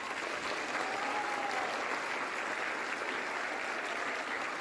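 Audience applauding, dense and steady, right after a string orchestra piece ends.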